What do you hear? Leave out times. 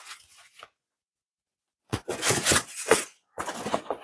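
Plastic packing bag crinkling and rustling in irregular bursts as the foam elevator halves of a model airplane are unwrapped.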